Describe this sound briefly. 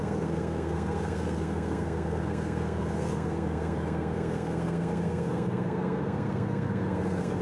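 Motorboat engine running steadily.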